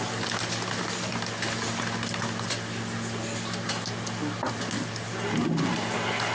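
Plastic cups and plastic bags being handled on a table: scattered light taps and rustles, with one sharper knock about two-thirds of the way through. A steady low hum runs underneath.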